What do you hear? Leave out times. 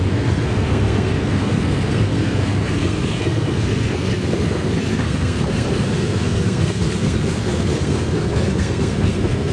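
Freight train rolling past at steady speed: a loud, continuous rolling noise of the rail cars, with wheels clicking over the rail joints.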